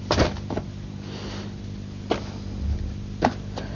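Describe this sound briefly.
Irregular footsteps and shoe scuffs on a tiled floor.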